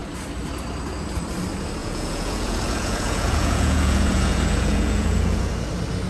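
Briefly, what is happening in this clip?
Street traffic: a steady engine rumble.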